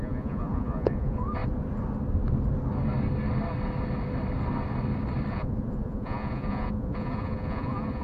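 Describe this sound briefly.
Steady low engine and tyre rumble inside a moving car's cabin, picked up by a dashcam.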